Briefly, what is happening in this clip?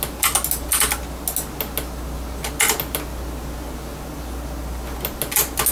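Computer keyboard keys tapped in short irregular clusters, with pauses between them, as Blender shortcuts are entered. A steady low hum from a room fan runs underneath.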